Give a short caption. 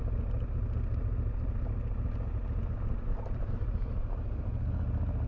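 Honda CRF1000 Africa Twin parallel-twin engine running steadily under way, low-pitched and constant, as heard from a camera mounted on the moving motorcycle.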